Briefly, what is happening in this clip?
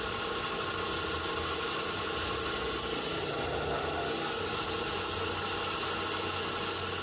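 Bandsaw running steadily and cutting through a thick wooden block: an even machine noise with a constant hum, swelling slightly as the blade works through the wood.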